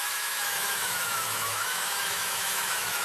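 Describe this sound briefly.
Makita 36V cordless electric chainsaw cutting crosswise through a dry apple-wood stump with a freshly hand-filed chain: a steady motor whine that wavers in pitch as the chain loads up in the wood, over the rasp of the cut.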